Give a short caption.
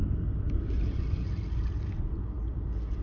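Steady low rumble of wind buffeting the microphone in the open.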